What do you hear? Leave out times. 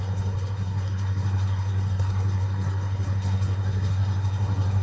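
Norfolk Southern diesel locomotive approaching, its engine's low drone growing steadily louder.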